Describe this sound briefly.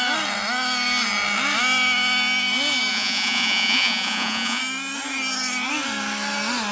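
Small nitro-fuelled two-stroke glow engines of radio-controlled cars, buzzing at a high pitch and revving up and down again and again as the cars accelerate and slow.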